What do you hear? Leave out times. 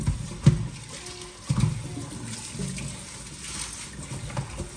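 Kitchen tap running into a stainless steel sink while leaves and stalks are rinsed and handled in a plastic colander, with irregular splashes, rustles and knocks throughout.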